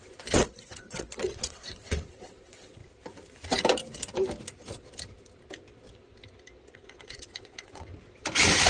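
Scattered clicks and knocks as a blower time-delay relay is handled and positioned against the air handler's sheet-metal panel. Near the end a power driver runs for about a second, driving in the relay's mounting screw.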